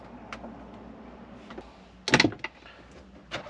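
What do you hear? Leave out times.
Plastic dash trim bezel around a Chevy Silverado's radio being pried at by hand to free its clips: sharp plastic clicks and knocks.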